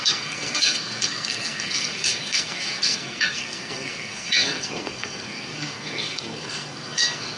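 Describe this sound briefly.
Knife blade scraping and clinking against a steel car wheel rim as the tyre bead is pried and cut away: a run of short, sharp metal-on-metal scrapes and clicks at irregular intervals.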